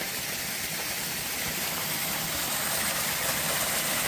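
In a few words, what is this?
stream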